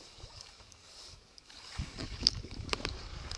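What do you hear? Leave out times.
Paddling a plastic sit-on-top kayak: light water splashes and drips from the paddle, with wind rumbling on the microphone.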